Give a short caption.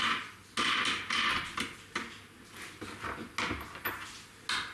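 Irregular clinks, knocks and short scrapes of small hard parts and hand tools being handled and set down on a workbench.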